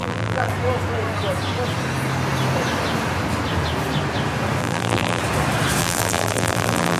Ave, Ridgewood, NY, USA - 71st Avenue Plaza
Sunday afternoon at 71st Avenue Plaza, Ridgewood.